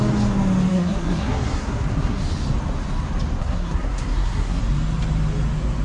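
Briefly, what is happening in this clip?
Steady city street traffic rumble from passing road vehicles.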